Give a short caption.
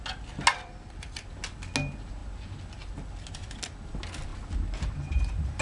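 ERSO 1005FB business card slitter running steadily as it slits a sheet into cards.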